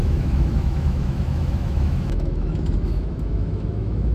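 Steady low rumble of a bus on the move: engine and road noise.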